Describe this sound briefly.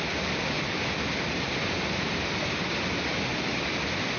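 Waterfall and river rapids pouring steadily: an even, unbroken rush of falling water.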